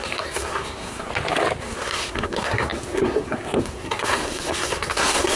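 Footsteps crunching on gravel, uneven and close, with a few sharper knocks and clicks near the middle.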